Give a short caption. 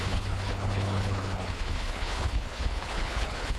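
Outboard motor of a small open boat running at speed, with water rushing along the hull and wind on the microphone.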